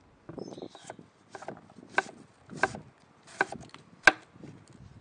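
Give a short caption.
Chef's knife slicing through a red cabbage on a wooden cutting board: each stroke gives a crisp crunch that ends in a sharp knock of the blade on the board.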